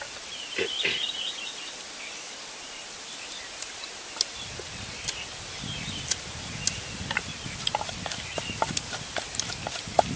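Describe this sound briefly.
Wooden pestle working in a terracotta clay mortar.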